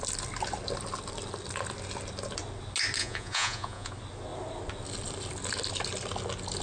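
Beer poured from a can into a metal pot of sausages, a low steady pour. Two sharp clicks come a little over two and a half seconds in.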